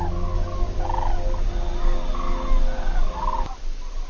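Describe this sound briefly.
A flock of common cranes calling in flight, many overlapping trumpeting calls.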